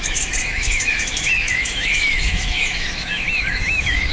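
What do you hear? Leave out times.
Many birds chirping and twittering at once in a dense, continuous chorus over a steady low rumble.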